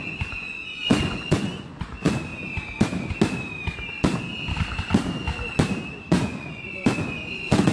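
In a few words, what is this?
fireworks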